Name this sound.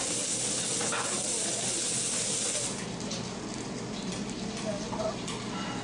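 sizzling meat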